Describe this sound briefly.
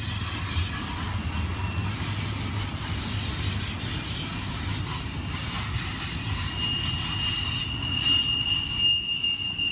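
Union Pacific double-stack intermodal train rolling past: a steady low rumble and clatter of its wheels on the rails.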